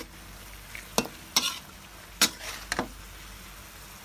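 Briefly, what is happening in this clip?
Squid stir-frying with green peppercorns in a wok.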